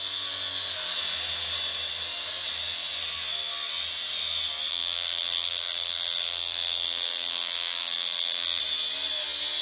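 4.5-inch angle grinder with a Bad Dog Tools HD2 diamond cutting wheel cutting steadily through a crushed, seized steel tie rod end sleeve: a continuous high-pitched grinding hiss over the motor's hum.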